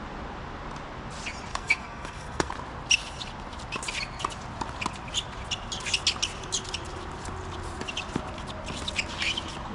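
Tennis court sounds: scattered sharp knocks of tennis balls being hit and bounced, with shuffling steps, and a short rising-and-falling chirp near the end.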